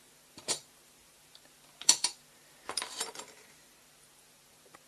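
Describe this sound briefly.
Light clicks and clatter of carbon-fibre and metal drone frame parts being handled and fitted together on a cutting mat.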